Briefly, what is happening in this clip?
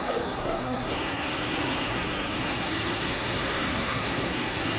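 Steady hiss and hum of ventilation in a restaurant dining room.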